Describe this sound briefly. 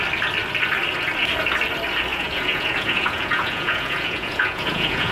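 Deep-frying oil sizzling steadily, with many small crackles and pops: food frying in hot oil.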